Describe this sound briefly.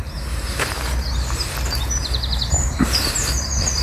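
Small birds singing in the background, a run of short high chirps and quick trills, over a low steady rumble.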